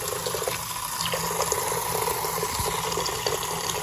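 Bathroom sink tap running steadily, the stream splashing over a paint-smeared palette held under it to rinse off old paint.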